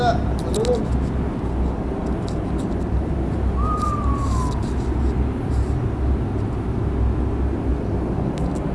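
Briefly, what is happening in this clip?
Steady low rumbling air noise of a spray paint booth's ventilation fans, with a few light clicks.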